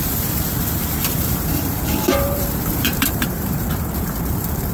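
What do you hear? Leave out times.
Steady low background noise with a few light clicks as coffee is poured from a stainless steel percolator into a mug.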